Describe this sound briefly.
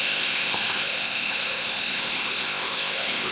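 Air Hogs Helix 360 toy RC helicopter in flight: the steady whine of its small electric motors and rotor, the pitch dipping and recovering a few times.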